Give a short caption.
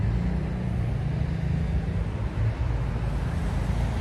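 Steady low outdoor rumble, a continuous background noise with no distinct events.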